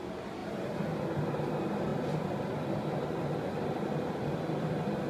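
Propane forge with Thermal Art Design burners running, a steady rushing noise of the burning gas that grows louder about half a second in.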